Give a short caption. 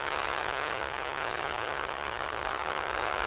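Sea surf breaking and washing up a flat sandy beach: a steady, unbroken wash of wave noise, with wind rumbling on the microphone underneath.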